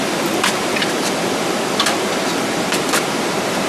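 Camping gear handled and set down on a wooden table: a handful of short sharp clicks and knocks over a steady outdoor hiss.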